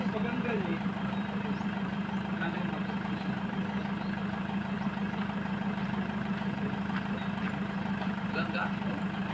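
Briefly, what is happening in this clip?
A van's engine idling with a steady low hum, under faint scattered voices.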